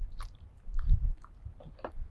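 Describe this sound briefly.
Knife cutting and hands tearing through a raw sturgeon head's flesh, gills and cartilage.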